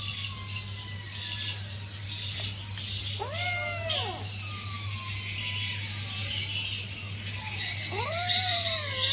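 Kitten meowing: two long meows about four seconds apart, each rising and then falling in pitch.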